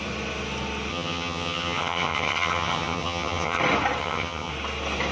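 A SANY crawler excavator's diesel engine runs steadily while it tips a bucket of broken stone onto a rock pile. Rocks clatter about two seconds in, and there is one loud crash just before four seconds.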